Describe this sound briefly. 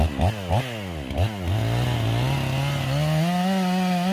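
Stihl MS 500i fuel-injected two-stroke chainsaw idling and revved briefly.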